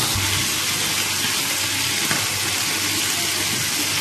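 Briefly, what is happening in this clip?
Hilsa fish steaks sizzling steadily in hot mustard oil in a frying pan as they are laid in.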